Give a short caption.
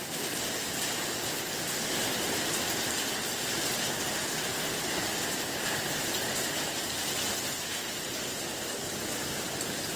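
Heavy typhoon rain pouring steadily onto wet pavement, with strong wind, a constant even hiss with no letup.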